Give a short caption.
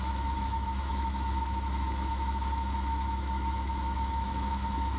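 Cessna 172P cockpit audio: a steady high-pitched squeal in the intercom over the constant drone of the engine and propeller. The squeal comes from the overcharging charging system.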